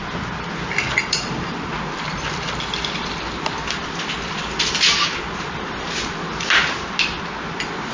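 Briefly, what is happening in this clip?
Food-prep clatter: a few scattered sharp clicks and knocks from a knife on a plastic cutting board and a metal hand lime squeezer, over a steady low hum.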